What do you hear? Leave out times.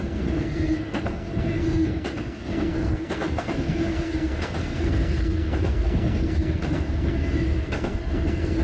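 Freight cars of an intermodal train rolling past close by at speed. The wheels clack over the rail joints with a steady whining tone under the rumble of the train.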